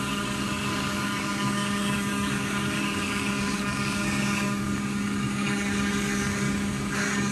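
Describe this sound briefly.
Water-cooled CNC router spindle milling aluminium sheet with an end mill: a steady, high-pitched machining whine made of several steady tones, whose upper sound shifts as the cut moves along the letter outline.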